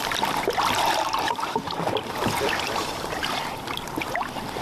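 Lake water sloshing and splashing at the side of a small boat around a lake trout held in the water before release, with scattered small knocks.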